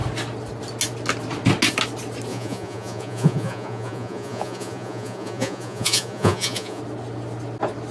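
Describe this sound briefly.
Scattered light clicks, taps and scrapes of small parts and hand tools being handled during the strip-down and servicing of an impact driver, over a steady low hum. The clicks come in small clusters.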